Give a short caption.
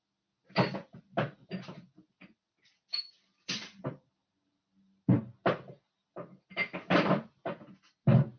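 Rummaging through a cupboard for glass perfume bottles.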